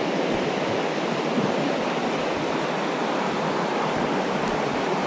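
Shallow mountain stream flowing over stones: a steady rush of water.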